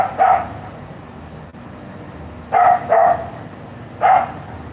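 Old English Bulldog barking: five loud barks, two quick pairs and then a single one.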